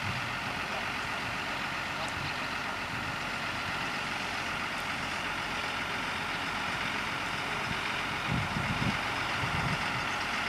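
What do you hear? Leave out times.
Tractor engine running steadily while working the hydraulics that tip a trailer bed and raise a lattice antenna mast.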